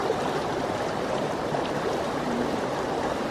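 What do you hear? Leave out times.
Shallow stream running over stones in a steady rush.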